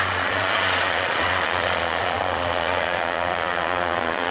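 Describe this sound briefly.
Bombardier Dash 8 Q400's twin Pratt & Whitney PW150A turboprops and six-bladed propellers at takeoff power: a loud, steady propeller drone with a low hum as the airliner rolls down the runway, lifts off and climbs away.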